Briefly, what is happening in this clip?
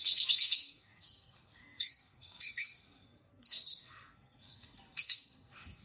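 Young peach-faced lovebirds chirping and squawking in short, sharp, irregular high calls, several birds calling over one another.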